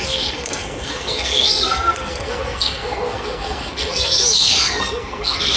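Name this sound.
birds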